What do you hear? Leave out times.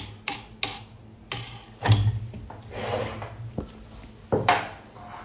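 An embroidery hoop being taken out of its hoop stand.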